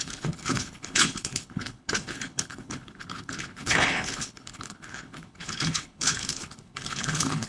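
Small plastic Chubby Puppies toy pieces being handled close by: an irregular run of light plastic clicks and rattles, with a brief rustle about four seconds in.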